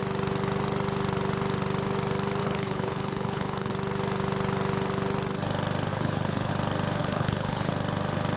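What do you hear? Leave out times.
Powersmart walk-behind mower's engine running steadily at a constant speed just after a cold start, its cleaned carburettor now delivering fuel.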